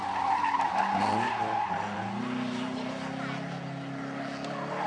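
Car being driven hard on a tarmac special stage: the engine revs up and down, then holds higher revs. The tyres squeal through the corners, loudest early on and again near the end.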